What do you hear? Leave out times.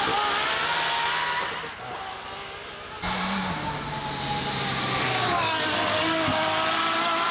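Aston Martin Valkyrie's 6.5-litre Cosworth V12 at full throttle, its high-pitched note climbing with the revs and fading as the car pulls away.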